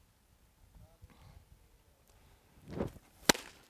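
A pitched baseball smacks into the catcher's mitt with a single sharp pop about three and a half seconds in. Half a second earlier there is a short rush of noise from the pitcher's delivery.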